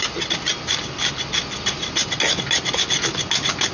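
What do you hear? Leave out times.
Steel pointing trowel scraping and tapping mortar into the joints around a freshly set stone block: an uneven run of short scrapes and clicks, metal on mortar and stone.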